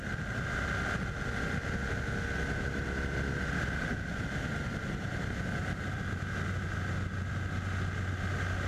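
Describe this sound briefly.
BMW R1200R LC's liquid-cooled boxer twin running steadily under way on the road.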